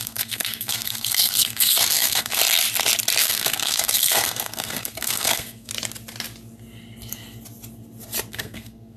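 Foil wrapper of a Pokémon Fusion Strike booster pack being torn open and crinkled: a dense crackle of tearing and rustling that stops about five seconds in, followed by faint handling of the trading cards.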